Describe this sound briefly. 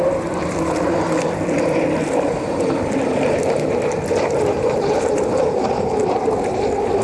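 Unlimited racing hydroplane engine running flat out at speed across the water: a steady drone that wavers in pitch.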